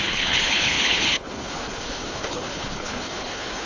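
Steady rush of a muddy monsoon waterfall pouring down a rock face, bright and hissing. About one and a half seconds in it cuts off abruptly to a quieter, even hiss of falling rain.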